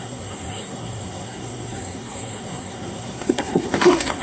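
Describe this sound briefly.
A steady high-pitched drone of insects.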